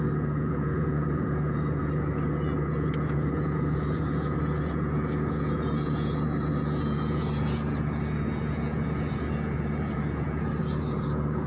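A vehicle engine drone, steady and unbroken, with a constant low hum under an even rushing noise.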